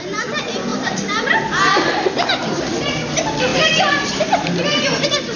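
Many children's voices chattering and calling out at once, with the reverberation of a large hall.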